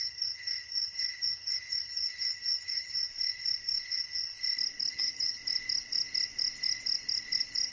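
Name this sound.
cricket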